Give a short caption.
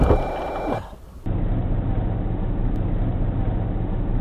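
Car engine and road noise picked up by a dashcam.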